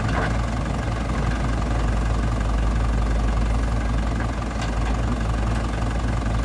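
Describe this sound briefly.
Diesel engines of a Mahindra 575 DI tractor and a JCB 3DX backhoe loader running at a steady idle with a knocking diesel clatter. A few short knocks are heard as the backhoe works.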